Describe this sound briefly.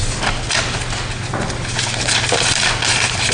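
Sheet of letter paper rustling and crinkling in a man's hands as he unfolds and reads it, in short scattered bursts over a low steady hum.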